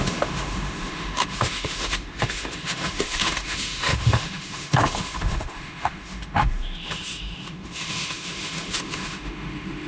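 Handling noise of paper and plastic: light rustling with scattered small clicks, and two sharper clicks about four and a half and six seconds in.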